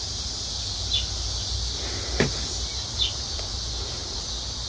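Outdoor ambience: a steady high-pitched drone of insects with a faint low rumble underneath. Two short faint chirps and a single click stand out.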